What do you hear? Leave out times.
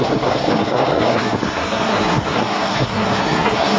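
Wind rushing over the microphone and sea water surging and breaking along the hull of a Class40 racing yacht driving hard through rough seas.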